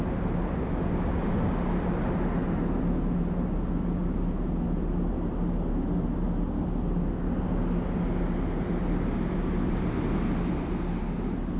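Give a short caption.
Steady drone of a large car ferry's onboard machinery on the open deck, a low hum holding several steady tones with a rushing hiss on top.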